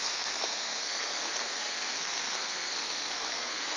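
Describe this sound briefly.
Large waterfall crashing into its pool: a loud, steady rush of falling water, unbroken throughout.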